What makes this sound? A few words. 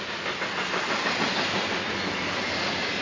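train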